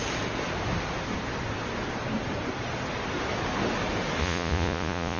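Small ocean waves breaking and washing up a sandy beach in a steady hiss of surf. One wave breaks loudest right at the start and another swells up about four and a half seconds in.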